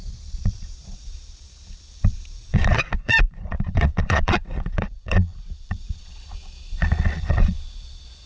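Handling noise from an action camera being turned over and remounted: loud knocks, clicks and rubbing right at its microphone, in a dense cluster about two and a half seconds in and a shorter one near the end.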